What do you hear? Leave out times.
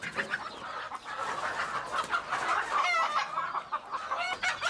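A flock of domestic chickens clucking, many birds calling over one another.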